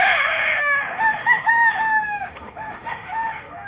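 A rooster crowing: one long call that falls slightly in pitch and ends about two and a half seconds in, followed by a few shorter, fainter calls.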